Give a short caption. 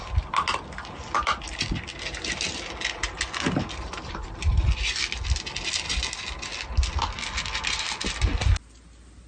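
A puppy and a cat eating from a plastic slow-feeder bowl: faint, irregular small clicks of food and teeth against the bowl.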